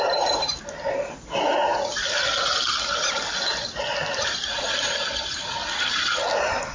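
Fishing reel being wound: a faint mechanical whirring in soft pulses, about one a second.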